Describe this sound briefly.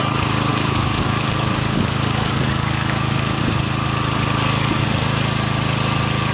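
Two-wheel walking tractor's small engine running steadily under load as it drives a rotating disc plow through sod, with mechanical clatter over the engine hum.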